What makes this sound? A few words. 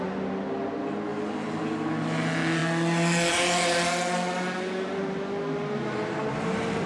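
race car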